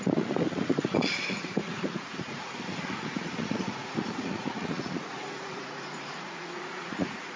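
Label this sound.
wind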